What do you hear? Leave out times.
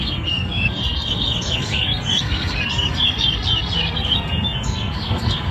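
Towa towa seed finches singing: fast, high, repeated chirping phrases that run on with hardly a break, over a low steady background rumble.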